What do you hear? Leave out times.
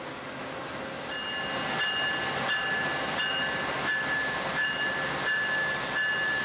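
VIA Rail passenger train departing slowly from a station platform, led by a P42 Genesis diesel locomotive: the engine running under a dense rumble.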